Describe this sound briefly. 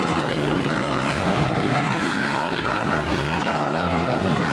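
450-class motocross bikes racing, their engines revving hard without a break.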